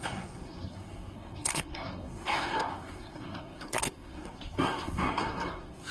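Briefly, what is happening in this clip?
Three loud, sharp metallic clangs, each ringing briefly.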